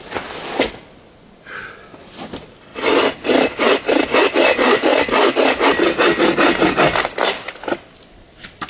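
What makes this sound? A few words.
hand saw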